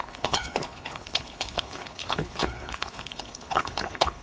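Dog eating kibble mixed with sweet potato, paprika and beef from a ceramic bowl: irregular crunching and chewing, with a couple of brief clinks of food against the bowl.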